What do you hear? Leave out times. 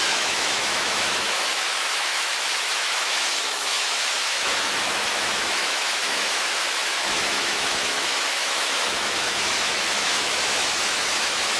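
Steady, loud wind rushing over the camera's microphones in paramotor flight, with the paramotor's engine and propeller running underneath, its note coming through faintly at times.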